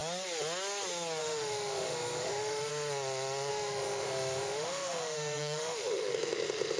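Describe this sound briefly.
Chainsaw cutting into the trunk of a giant old-growth Sitka spruce, its engine running under load with the pitch wavering up and down.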